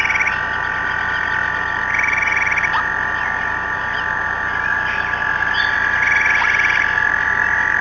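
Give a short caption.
A faint frog chorus: long, steady trills that overlap one another.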